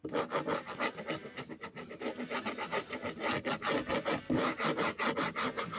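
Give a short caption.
A brayer rolling ink back and forth over a carved woodcut block: a dense, rapid crackle of tacky ink with each stroke.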